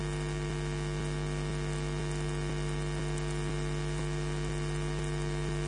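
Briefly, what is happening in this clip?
Steady electrical hum and hiss on a nest webcam's audio feed: several constant tones over a haze of static at an unchanging level.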